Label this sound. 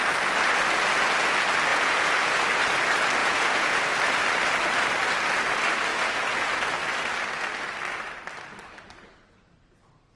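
audience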